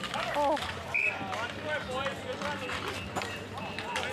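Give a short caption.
Street hockey play on asphalt: sticks clacking against the ball and pavement in sharp knocks, sneakers running, and players shouting to each other.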